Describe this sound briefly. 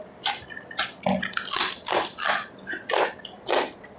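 Close-miked eating of pani puri: crisp hollow puri shells crunching and cracking between the teeth, with wet chewing. Several longer wet, watery stretches come from the spiced water in the filled shells.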